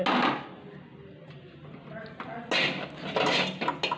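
Aluminium kadai knocking and scraping on the metal pan-support grate of a gas stove as it is set down and settled on the burner, with a few sharp clanks near the end.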